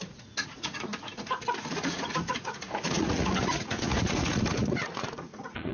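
Backyard bantam chickens clucking and making soft low calls, with scattered scratching and clicks on the dirt. From about three seconds in, a louder burst of rustling and knocking takes over.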